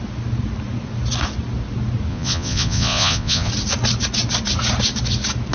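Rustling and scratching on fabric bedding as a small dog scrambles and plays on a lap against a person's hands, in quick scratchy strokes that grow busier from about two seconds in.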